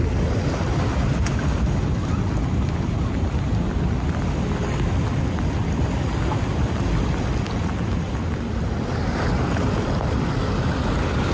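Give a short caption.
Wind buffeting the microphone over the steady wash of harbor floodwater, with small waves lapping over and around a seawall at an extreme high tide.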